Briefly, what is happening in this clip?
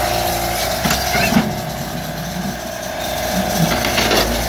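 Construction machine's diesel engine running steadily, with a few short, sharp knocks.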